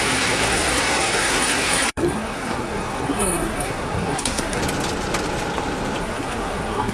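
Jeep Wrangler JK driving slowly along a leaf-covered dirt trail: the front tire rolls close by over wet leaves. After a cut about two seconds in, steady engine and road noise is heard inside the cabin, with a few sharp clicks and knocks over the bumps.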